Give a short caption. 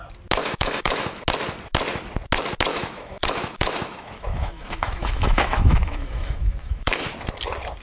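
Pistol shots fired in fast strings of several shots, broken by short pauses, as a semi-automatic handgun is shot through a practical-shooting stage.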